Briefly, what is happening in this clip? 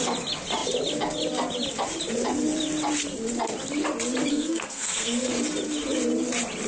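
Pigeons cooing over and over, several calls overlapping, with a few faint knocks now and then.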